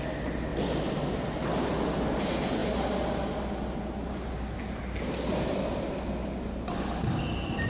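Steady noisy background of an indoor sports hall during a five-a-side football game, with a single thud near the end.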